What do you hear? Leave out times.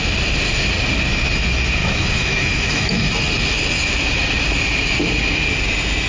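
Magnetic blade grinder for woodworking knives running: a steady machine hum with hiss and a constant high whine.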